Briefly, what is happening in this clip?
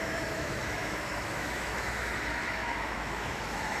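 Road traffic on a multi-lane road: a steady rush of passing cars and tyres, with a low rumble underneath and faint engine tones rising and falling as vehicles go by.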